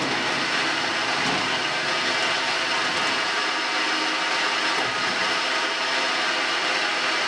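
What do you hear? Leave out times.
Blanchard 18-36 vertical rotary surface grinder running with nothing on its magnetic chuck. Its 25 hp spindle drive makes a steady machine drone with several held tones over a hiss; it is running idle, not grinding.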